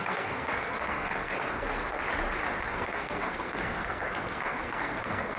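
Steady applause from many people clapping.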